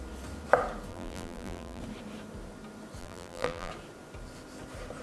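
Kitchen knife dicing a tomato, the blade knocking on a plastic cutting board: two sharp knocks, about three seconds apart.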